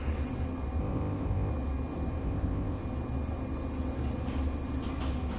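Steady low room hum with a thin, steady high whine above it, and a few faint ticks near the end.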